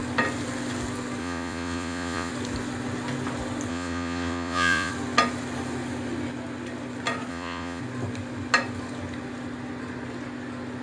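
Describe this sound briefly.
Chicken curry sizzling in a non-stick pan as a plastic spatula stirs it.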